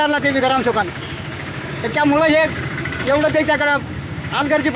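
A man talking in four bursts over a steady low background hum.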